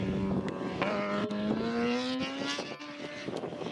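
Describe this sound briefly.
Sport motorcycle engine accelerating hard.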